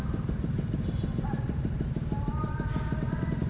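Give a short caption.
Vespa PX 150's single-cylinder two-stroke engine running steadily through an aftermarket DRC Victory racing exhaust.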